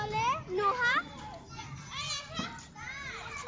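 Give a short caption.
Many children's voices chattering and calling out over one another, the sound of a crowd of children at play.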